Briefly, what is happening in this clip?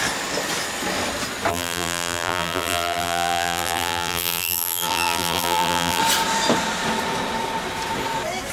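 Train noise in a railway station.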